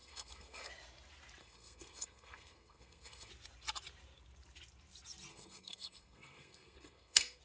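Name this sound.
hammer on knife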